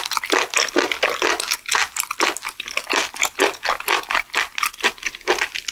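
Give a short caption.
Close-miked chewing of raw flatfish sashimi: a dense run of wet mouth clicks and crunches from the firm, springy flesh.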